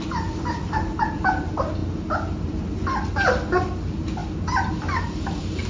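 English Springer Spaniel puppy whimpering: a run of short, high squeaks that drop in pitch, two or three a second, with brief gaps.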